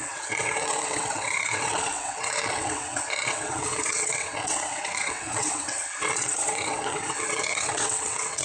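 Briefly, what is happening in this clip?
Electric hand mixer running steadily, its beaters whirring through thick cake batter in a plastic bowl, with irregular clicks and knocks throughout.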